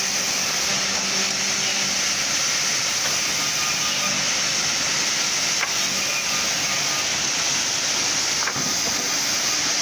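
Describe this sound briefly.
Large sawmill band saw running steadily: a loud, even high-pitched hiss over a low hum.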